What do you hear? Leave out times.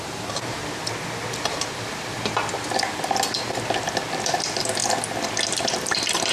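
Water from a miniature kitchen faucet running in a thin stream over blueberries in a small plastic scoop and spattering into a stainless steel sink. The flow gets heavier.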